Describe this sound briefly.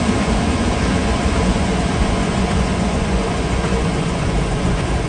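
Amano inverter dust collector running steadily, its fan drawing air through the open intake port.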